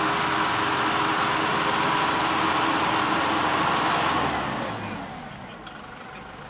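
Kubota SL60A robot tractor's diesel engine running while it works a rotary tiller through the soil; the noise is loud for about five seconds, then drops off.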